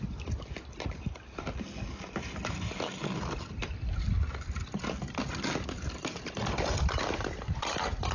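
Toy cars being handled in water: small clicks and knocks with water sloshing, and a short, louder burst of noise about seven and a half seconds in.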